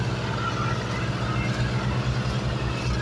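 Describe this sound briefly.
Diesel engines of New Holland farm tractors running steadily under load as they tow a heavily loaded sugarcane trolley, with an even low hum.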